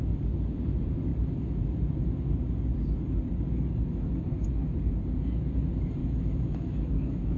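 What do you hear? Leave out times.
Jet airliner cabin noise on the approach to landing: the steady low rumble of the engines and airflow, heard from inside the cabin at a window seat.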